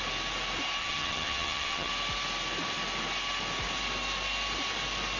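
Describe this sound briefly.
Angle grinder running free at full speed with a steady high whine. Its disc is not yet touching the steel, so there is no cutting or grinding noise.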